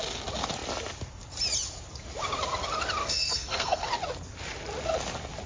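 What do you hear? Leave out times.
Electric motor and gear drivetrain of an RC scale crawler whining at low speed, its pitch rising and falling as the throttle is worked over rough ground, with two brief high whines.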